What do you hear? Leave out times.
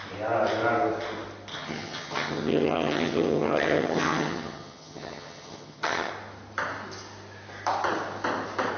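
Table tennis ball being hit back and forth in rallies: quick runs of sharp clicks as the ball strikes the paddles and the table, with short gaps between points.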